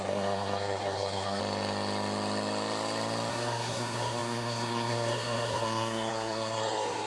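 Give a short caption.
Portable petrol fire pump engine revving up and running at full throttle while the pump drives water through the attack hoses.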